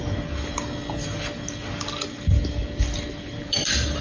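Metal spoons clicking against ceramic bowls of oatmeal, with scattered light clicks. Two dull thumps, about two and a half and three seconds in, are the loudest sounds, and a sharp clink comes near the end.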